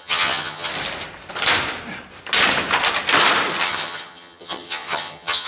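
Repeated thuds and bangs as a chain-locked wooden door is pulled and struck to force it open, each hit ringing briefly in a bare room.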